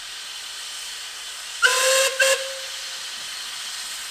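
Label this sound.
steam whistle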